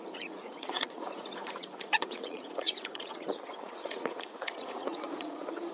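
Knife slicing through a grilled steak's seared crust and tapping the wooden cutting board: a string of irregular sharp clicks and ticks, the loudest about two seconds in.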